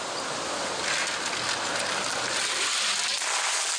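Steady outdoor hiss that swells in the second half, with a few faint clicks as a glass vessel full of ice water is picked up and lifted overhead.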